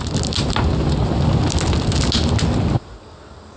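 Irregular crackling and clicking over a steady hiss, cutting off abruptly about three seconds in.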